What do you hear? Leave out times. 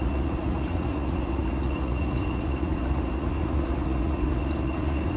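Class 31 diesel locomotive No. 31108 idling: its English Electric 12SVT V12 engine runs steadily with a thin high whine on top.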